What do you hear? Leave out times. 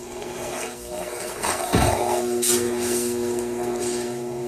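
A few scattered sharp knocks and clicks.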